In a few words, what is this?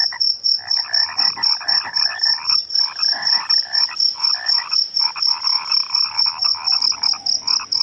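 frog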